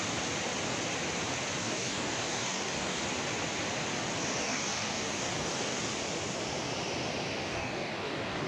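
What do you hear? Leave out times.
Water pouring over a stepped concrete weir and churning in the channel below: a steady rushing noise.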